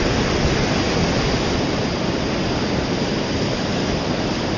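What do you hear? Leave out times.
Fast white-water river rapids rushing over rocks: a steady, very loud wash of water noise that does not let up.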